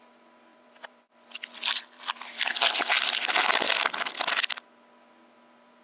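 A sheet of paper crinkling and crackling as it is unfolded and smoothed out by hand, from about a second in until it stops about four and a half seconds in.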